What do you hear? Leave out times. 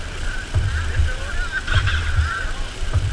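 Dirt-bike engines idling and being blipped on a race start line, muffled as if through a camera housing, with faint wavering pitches and irregular low thumps.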